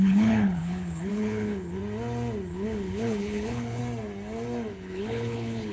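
Electric T-Motor AM670 motor and 18x8 carbon propeller of a 67-inch Extra 260 RC aerobatic plane in flight. The pitch rises and falls again and again with the throttle. It is loudest at the start, as the plane leaves the ground, and quieter from about half a second in.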